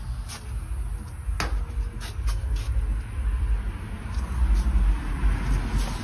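Wind buffeting the microphone, a low uneven rumble, with a few light clicks about a half, one and a half and two and a half seconds in.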